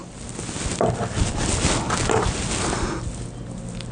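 Handling noise as plastic massage-gun attachment heads are taken out of their carrying case: two light knocks, about a second in and again past two seconds, with soft rustling between.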